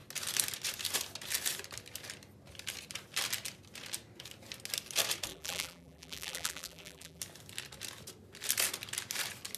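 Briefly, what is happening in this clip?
Baking paper crinkling and rustling in irregular bursts as hands press and stretch pide dough out across a paper-lined baking tray.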